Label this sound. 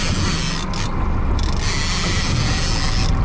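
fishing reel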